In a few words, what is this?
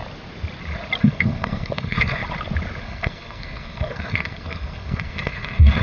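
water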